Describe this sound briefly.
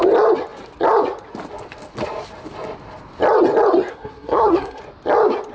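Cane Corso barking at a training decoy: a quick run of loud barks.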